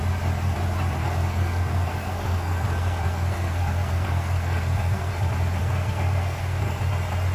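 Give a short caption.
Diesel engine of a Sumitomo asphalt paver running steadily with a low, even drone as the machine creeps slowly along.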